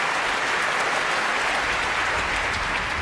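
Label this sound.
audience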